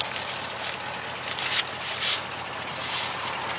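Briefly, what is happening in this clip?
Cadillac 472 big-block V8 idling steadily, with a few short knocks and rustles as mail is pulled out of a mailbox.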